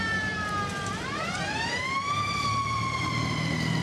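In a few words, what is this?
police siren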